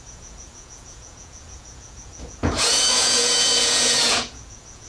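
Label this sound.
cordless drill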